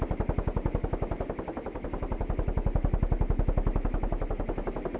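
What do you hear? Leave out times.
Helicopter rotor chop.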